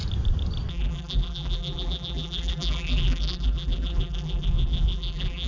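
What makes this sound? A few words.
animal trill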